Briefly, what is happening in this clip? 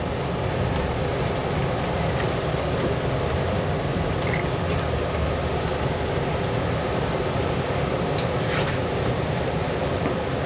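Cabin noise inside a New Flyer XDE60 articulated diesel-electric hybrid bus: a steady drivetrain and road rumble, with a few brief rattles now and then.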